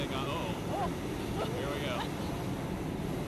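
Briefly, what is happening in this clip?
Hot air balloon propane burner firing in a loud, steady roar overhead.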